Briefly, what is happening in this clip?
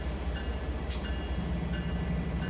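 MBTA commuter rail diesel locomotive running beside the platform.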